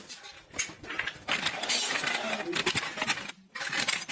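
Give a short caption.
Wooden stair-railing parts being cut, fitted and fastened: a string of knocks, scrapes and rubbing.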